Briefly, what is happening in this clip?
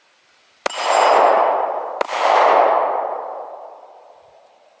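Six single pistol shots fired slowly and deliberately, unevenly spaced, with the longest pause between the third and fourth.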